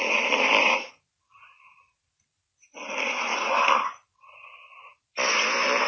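A cat snoring: three loud snores, each followed by a quieter, shorter breath.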